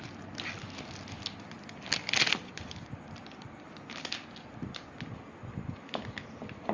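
A plastic bag crinkling and a molded paper-pulp packing tray rustling and scraping as a plastic-wrapped glass honey jar is pulled out of the tray, in irregular crackles with the loudest burst about two seconds in.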